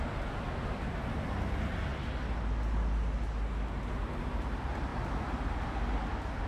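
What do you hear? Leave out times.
Road traffic passing on a wet road.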